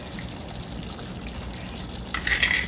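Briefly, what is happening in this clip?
Pot of stew simmering faintly.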